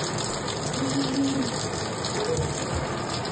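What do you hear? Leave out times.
Shower water spraying steadily from a showerhead into a bathtub, a constant hiss.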